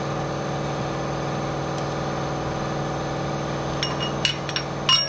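Air compressor running with a steady hum. Near the end come four or five sharp metallic clinks as the valve spring compressor tool and rocker arm are handled on the overhead-cam cylinder head.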